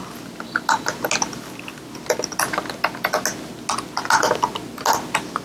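Typing on a computer keyboard: faint, irregular key clicks in quick runs with short pauses.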